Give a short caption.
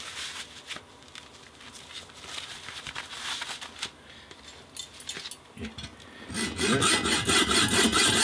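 Hacksaw cutting through the stainless steel tube handle of a ladle, in quick back-and-forth strokes.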